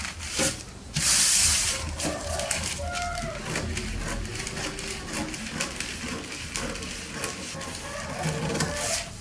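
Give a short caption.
Scissors cutting a sheet of brown pattern paper: a run of snips along a drawn line, with crisp rustling and crinkling of the paper as it is handled.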